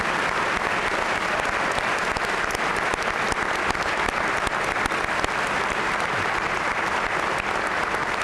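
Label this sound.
applause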